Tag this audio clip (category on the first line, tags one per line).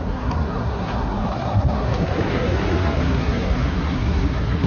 Soundscapes > Urban
tampere
vehicle
car